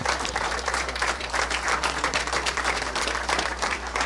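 Congregation applauding: many hands clapping steadily in a church sanctuary.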